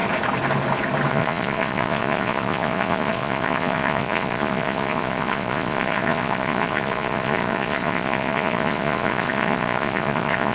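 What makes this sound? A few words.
boiling broth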